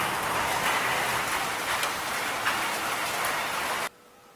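Heavy rain pouring down onto the ground and foliage as a steady, dense hiss. It cuts off abruptly about three and a half seconds in, leaving only a faint quiet background.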